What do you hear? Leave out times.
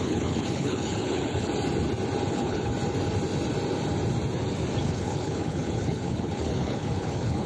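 Steady roar of an airliner's jet turbine running on the apron.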